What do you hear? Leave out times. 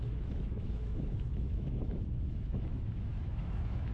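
Wind buffeting the microphone: a steady, loud, low rumble of wind noise.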